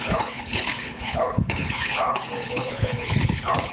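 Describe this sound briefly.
Metal spoon clinking and scraping against a stainless steel pot of juice, in irregular strokes, with a few low knocks on the table.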